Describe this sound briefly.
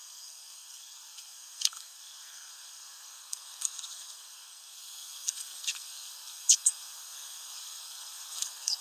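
Small birds chirping and calling in short, high notes scattered through, with a few sharp taps and clicks that stand out as the loudest sounds, over a steady outdoor hiss.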